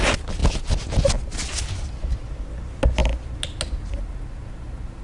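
Handling noise from a camera being moved and set down close to its microphone: a quick run of knocks and rustles, then a few separate sharp clicks about two and a half to three and a half seconds in.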